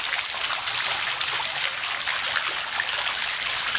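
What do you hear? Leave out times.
Water trickling and running steadily, with fine splashing like a small stream flowing over stones.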